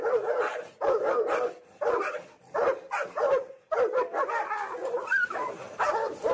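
Dogs fighting, a Rottweiler and German Shepherds, snarling, growling and barking in loud, rapid bursts with a few brief breaks.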